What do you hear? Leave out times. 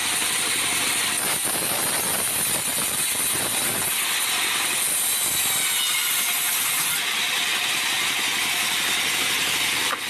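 Sawmill bandsaw running steadily, its blade cutting through an acacia log, over a constant machine drone.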